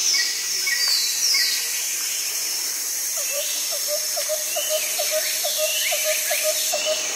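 Tropical rainforest ambience: a steady high insect hiss with scattered short, falling whistled bird calls. From about three seconds in, a lower call repeats rapidly, about three times a second, for around four seconds.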